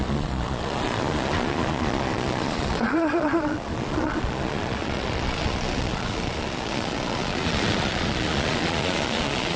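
Sea surf washing onto a beach, a steady rush of breaking waves, with wind buffeting the microphone. A person's voice sounds briefly about three seconds in.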